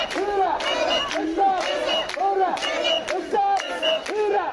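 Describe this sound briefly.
Crowd of portable-shrine (mikoshi) bearers chanting a short rhythmic call over and over in a quick beat, with sharp claps in time with the chant.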